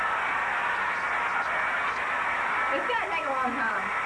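Handheld hair dryer running steadily, blowing on hair, a constant even hiss; a short spoken reply comes over it near the end.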